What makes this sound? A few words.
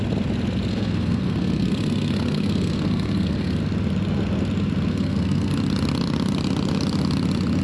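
motorcycle engine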